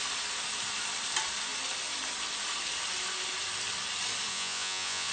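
Chicken thighs sizzling steadily as they brown in hot coconut oil in a frying pan, with a few light clicks as the tongs turn the pieces.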